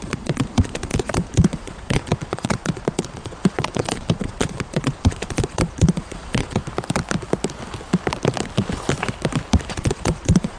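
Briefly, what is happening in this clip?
Light rain falling. The individual drops land as a dense, irregular scatter of sharp taps.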